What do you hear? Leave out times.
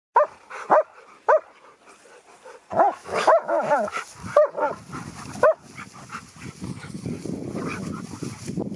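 Dogs play-fighting.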